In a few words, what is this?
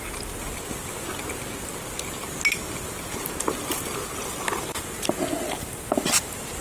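spatula stirring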